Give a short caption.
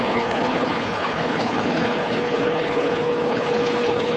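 Heavy-equipment diesel engine running steadily under hydraulic load.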